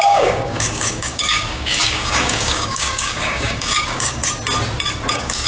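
Chopsticks repeatedly clicking and scraping against a ceramic bowl as the last of the fried rice is shoveled into the mouth, with many quick taps throughout.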